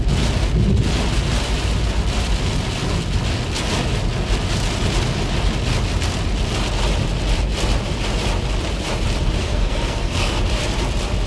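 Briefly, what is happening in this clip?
Heavy rain pelting a moving car's windshield and roof, over the steady rumble of road and wind noise heard from inside the cabin.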